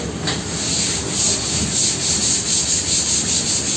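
Blackboard duster wiping chalk off a blackboard in faint, repeated back-and-forth strokes.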